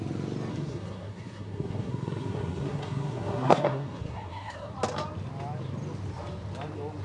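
A motorbike engine running close by with a steady low hum that drops away about four seconds in, with a sharp knock just before it drops and another about a second later, over faint background voices.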